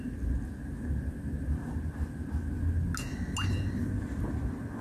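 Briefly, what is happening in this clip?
Paintbrush clinking against the inside of a ceramic mug of rinse water as the brush is washed out.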